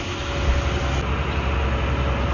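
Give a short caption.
Fishing boat's engine running steadily at sea, a loud low rumble.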